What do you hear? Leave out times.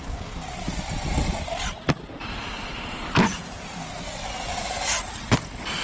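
Brushless electric motors of 6S RC stunt trucks whining up and down in pitch as they accelerate and let off.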